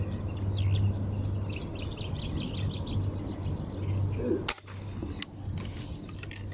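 Air gun for fish hunting fired once at the water, a single sharp crack about four seconds in, followed by a few lighter clicks.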